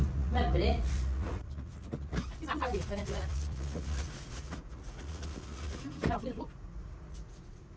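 Clear plastic laundry bags full of clothes rustling and crinkling as they are lifted off a bed and carried away, with short interjections of a woman's voice.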